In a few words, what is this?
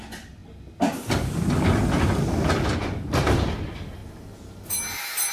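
train inverter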